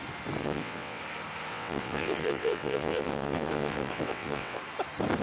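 Kubota riding lawn mower running hard as its deck grinds into a bush, with repeated cracks and snaps of branches over the engine.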